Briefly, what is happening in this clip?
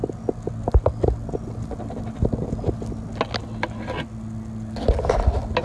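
Irregular crackling and ticking of dry fallen leaves.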